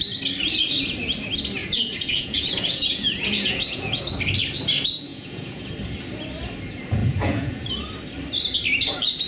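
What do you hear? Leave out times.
Recorded birdsong: a dense chorus of quick high chirps and trills.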